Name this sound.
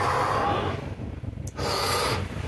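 breathing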